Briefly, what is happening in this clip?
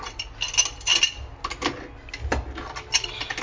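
Pipe wrench and steel pipe fittings clinking and scraping in quick, irregular metal clicks while a socket is gripped and tightened onto a wall-mounted tee.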